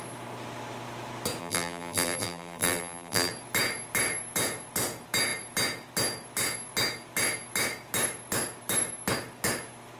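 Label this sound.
hammer on anvil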